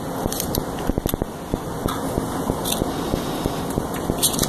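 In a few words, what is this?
vinyl decal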